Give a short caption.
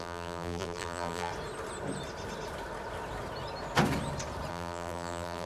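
Great tits at a feeder: scattered short high chirps and calls over a steady background hum.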